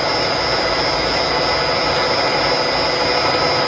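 Wells-Index vertical milling machine running steadily, its spindle turning a coaxial indicator with no cut being made. It gives a steady hum with a thin, high-pitched whine.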